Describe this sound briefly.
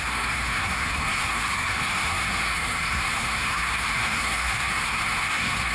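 Honda Transalp's V-twin engine running at speed on a gravel road, heard under steady rushing wind and tyre noise on the gravel.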